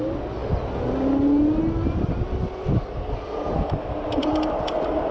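Electric e-bike motor whining under power, its pitch rising about a second in and then holding steady, over heavy wind rush on the microphone from riding. A few light ticks come about four and a half seconds in.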